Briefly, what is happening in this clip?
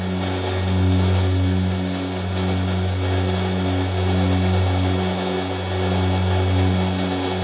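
Milling machine running, its piloted cutter facing into the boss of a steel casting: a steady low motor hum with a regular pulsing throb.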